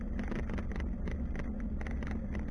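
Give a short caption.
Wind buffeting and road vibration on a bicycle-mounted camera while riding: a loud, constant low rumble with many small rattles and knocks.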